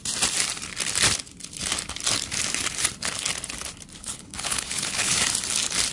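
Plastic packaging crinkling and rustling as it is handled, unevenly, with louder stretches.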